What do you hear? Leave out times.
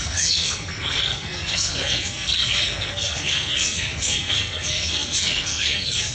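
A flock of cockatiels chirping and chattering continuously, many short calls overlapping, with a few louder rising calls standing out.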